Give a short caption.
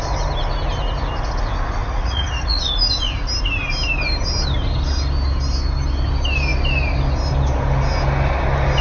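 Small songbirds chirping and singing throughout: many short, quick, falling notes.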